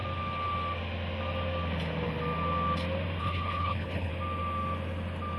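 Backup alarm of a compact track loader beeping about once a second, six beeps, over the steady drone of its running engine: the machine is reversing.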